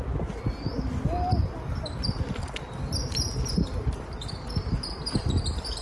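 Small birds twittering in short high chirps over a steady low rumble with scattered dull knocks.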